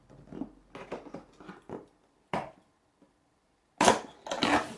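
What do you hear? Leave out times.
Cardboard camera box being opened and its packaging handled: irregular scrapes, taps and crinkling of cardboard flaps and plastic wrap.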